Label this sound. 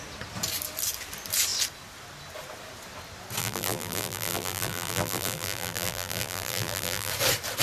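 food preparation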